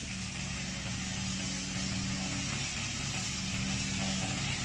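Engine of a Black Shark 800 remote-controlled tracked mower running steadily under load as it cuts through reeds, with a steady hiss above the engine note. The engine note wavers briefly about two and a half seconds in.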